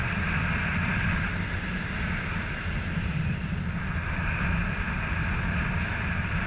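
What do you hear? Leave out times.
Wind rushing over the microphone in paraglider flight.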